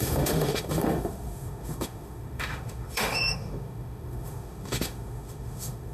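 A brief rush of compressed air fed into the generator setup, fading away over about a second and a half, followed by a few light clicks and a small metallic clink.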